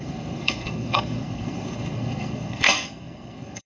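A few sharp clicks and knocks of a tool or metal part being handled at an engine block: two light ones early, a much louder one just before three seconds, over a low steady hum. The sound cuts out abruptly just before the end.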